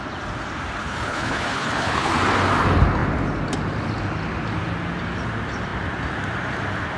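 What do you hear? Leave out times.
Street traffic with cars driving past.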